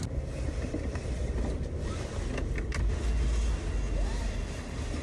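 Car running, heard from inside the cabin: a steady low road and engine rumble, with a brief knock about two and a half seconds in.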